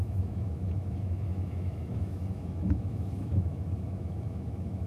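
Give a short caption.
Steady low rumble of a BNSF double-stack intermodal freight train rolling past, heard from behind rain-spotted glass, with scattered faint clicks.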